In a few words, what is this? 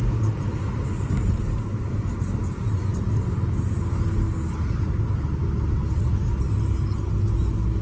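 car engine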